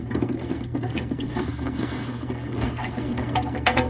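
Hot engine oil dribbling and pattering into a drain pan as the drain plug on the Cummins diesel's oil pan is worked loose, with small scattered clicks over a low steady hum.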